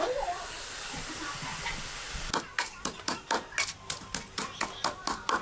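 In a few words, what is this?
mortar and pestle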